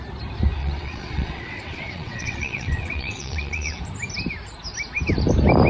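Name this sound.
bird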